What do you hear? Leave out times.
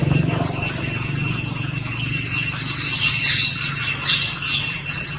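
Steady high-pitched insect drone with scattered short high chirps and squeaks over it.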